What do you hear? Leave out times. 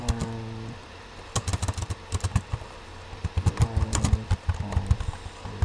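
Computer keyboard typing in quick bursts of keystrokes, with short pauses between bursts.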